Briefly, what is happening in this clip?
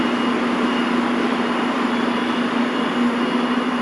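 Steady background noise of city traffic.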